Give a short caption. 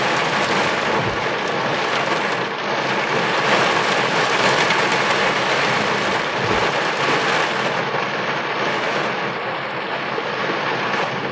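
Steady rain drumming on a car's roof and windscreen, heard from inside the car during a thunderstorm.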